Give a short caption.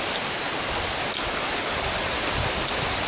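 A person eating a chicken wing by hand: a handful of sharp, sparse clicks from mouth and bone.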